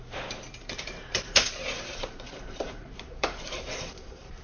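A 3D-printed plastic kit being pried off a printer's build plate with a scraper: scattered quiet clicks and small snaps as the plastic works loose.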